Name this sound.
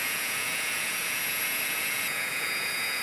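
air pump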